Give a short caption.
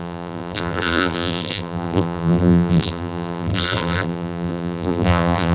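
Small metal clicks and clinks, a few at a time, as a wire brush wheel, its flange washer and nut are fitted by hand onto a Metabo bench grinder's spindle.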